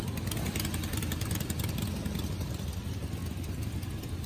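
Many motorcycle engines running together at low revs as a group of bikes idles and rolls off slowly, with a rapid ticking clatter over the engine sound in the first couple of seconds.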